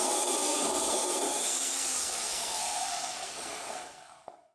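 Makita handheld belt sander running steadily, its sanding belt working a slot into a pine 2x4. It is then switched off and winds down, fading out just before the end.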